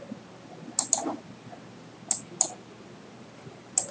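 Computer mouse button clicks: two pairs of quick, sharp clicks, about one second and two and a half seconds in, with a faint room hush between.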